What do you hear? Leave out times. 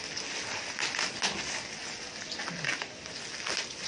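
Black plastic mailer and bubble wrap crinkling as hands cut and pull it open with a utility knife, with scattered sharp crackles.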